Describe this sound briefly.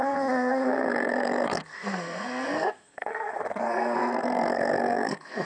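Pug growling over a chew bone held in her mouth, a possessive warning growl guarding the bone.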